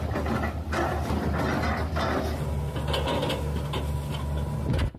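Hitachi tracked excavator's diesel engine running with a steady low hum, with a few knocks. The engine sound stops abruptly about four and a half seconds in.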